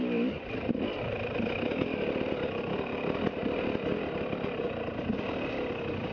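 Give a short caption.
Dirt bike engine running under load, its pitch rising and falling as the throttle opens and closes, with a few sharp knocks as the bike goes over rocks and roots.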